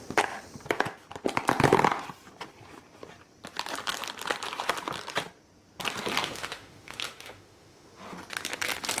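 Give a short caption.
Crisp Moonlight butter cookies snapped and crumbled by hand into a bowl, with dry cracking and crunching.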